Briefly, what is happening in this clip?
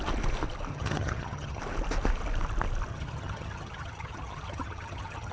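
Small shallow brook running over rocks between snow banks, a steady rush of water.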